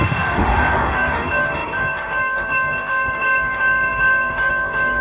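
Railroad crossing warning bell ringing steadily at about two to three strokes a second, signalling an approaching train while the crossing gates come down. A low rumble runs underneath.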